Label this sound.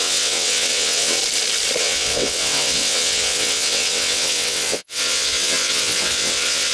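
frying chicken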